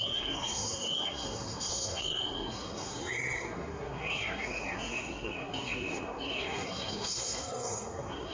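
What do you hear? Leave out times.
Evening chorus of several songbirds: many short whistled phrases and chirps overlapping without pause, over a faint steady background noise.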